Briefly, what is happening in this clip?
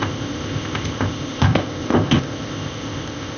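Small, irregular metallic clicks of a hook pick working the pins inside a doorknob's pin-tumbler lock.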